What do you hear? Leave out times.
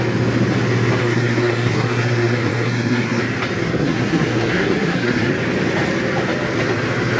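Tank cars of a freight train rolling past, steel wheels clacking over the rail joints.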